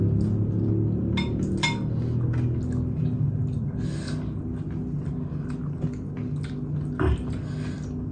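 A few clinks of dishes and cutlery during a meal, two sharp ringing ones early and softer ticks after, over a steady low background rumble.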